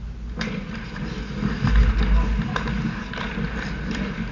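Ice hockey play heard close up at the goal: skate blades scraping the ice and scattered sharp clacks of sticks and puck, with a heavy low thud about two seconds in.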